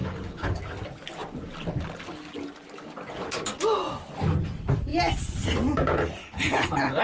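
Excited voices with a few sharp knocks as a fish is swung aboard and dropped onto the lid of a plastic cooler.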